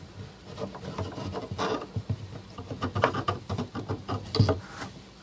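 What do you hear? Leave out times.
A 3D-printed plastic base piece scraped, shuffled and knocked against the cardboard bottom of a barrel by hand as it is pushed into the centre. Irregular rubbing and clicks.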